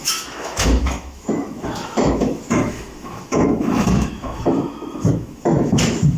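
Irregular knocks and scraping from hand tools working a fitted carpet's edge into place along the skirting board.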